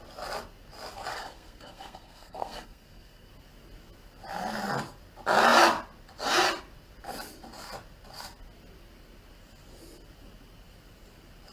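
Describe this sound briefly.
Palette knife scraping and spreading oil paint on a canvas in a string of short strokes.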